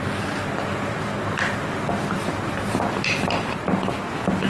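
Wooden rolling pin knocking and clicking against a round wooden board as dough is rolled out, a string of sharp, irregular clicks that start about one and a half seconds in.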